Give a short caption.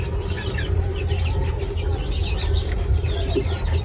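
A flock of quail hens calling: many short, high, falling chirps throughout.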